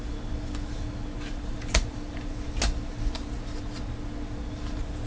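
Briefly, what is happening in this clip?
Baseball trading cards being thumbed through in a hand-held stack.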